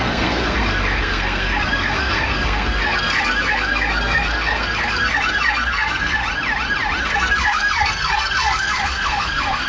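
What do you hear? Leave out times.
UK police car sirens.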